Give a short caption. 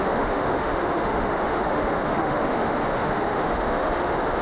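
A steady, even hiss of outdoor background noise with no distinct events in it.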